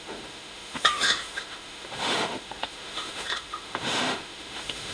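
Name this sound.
grater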